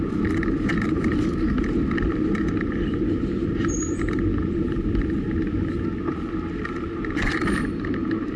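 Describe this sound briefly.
Steady wind and road noise from a road bike being ridden, picked up by a camera mounted on the bike, with many small clicks and rattles as it runs over the pavement.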